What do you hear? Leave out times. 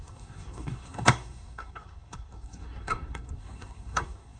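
Small screws being started and driven into a metal plate with a screwdriver: irregular light clicks and taps of the tool and the metal parts.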